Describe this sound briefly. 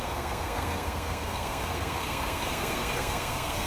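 Diesel engine of a tour coach running steadily with a low rumble, with cars passing on the road.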